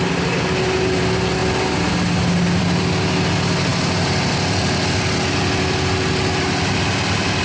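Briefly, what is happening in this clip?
Heat-exchanger-cooled Cummins diesel engine of a 750 kVA Powerica generator set running steadily at constant speed, loud and even with a steady hum.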